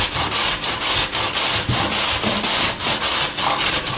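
Raw pumpkin being grated on the coarse side of a stainless steel box grater: a steady run of quick scraping strokes, about three a second.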